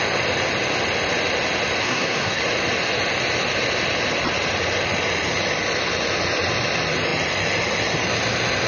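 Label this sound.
gas torch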